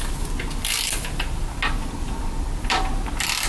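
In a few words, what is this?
ratchet wrench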